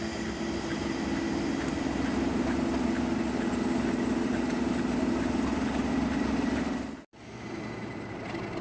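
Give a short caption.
English Electric Class 37 diesel locomotive's V12 engine idling while standing.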